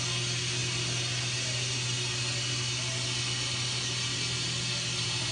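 2003 Fadal 4020HT CNC vertical mill running with its spindle turning: a steady, high whirring hiss over a low hum.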